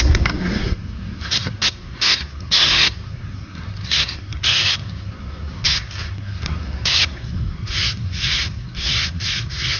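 Aerosol spray can of undercoat paint being sprayed in many short hissing bursts, some about half a second long, as bare and flaking spots on a steel trailer frame are touched up.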